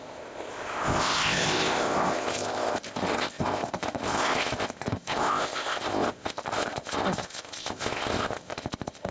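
Ski sliding and scraping over snow, heard through a camera mounted on the ski. It grows loud about half a second in, then turns choppy and uneven with many brief gaps and knocks.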